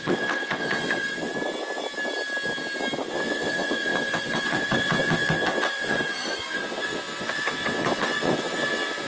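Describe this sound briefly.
Wood cracking and splitting in a rapid series of sharp clicks as a flat spade-shaped blade is driven down into a block of timber, prying chips loose, over a steady high tone.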